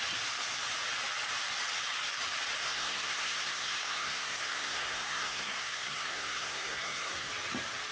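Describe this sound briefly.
Chopped kohra saag greens sizzling in a hot kadai.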